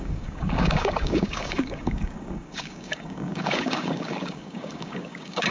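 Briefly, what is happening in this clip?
Water splashing in short bursts as a hooked bass thrashes at the surface beside the kayak.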